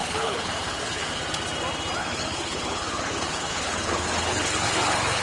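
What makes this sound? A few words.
engine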